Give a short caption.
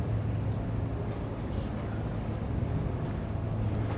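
A vehicle engine running steadily with a low hum as a parade float is moved along the street, with a couple of faint short high-pitched sounds over it.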